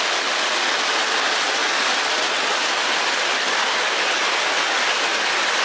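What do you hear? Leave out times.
Several HO scale model trains running at once on a layout: a steady rushing clatter of small metal wheels on track and the trains' motors, with no single sound standing out.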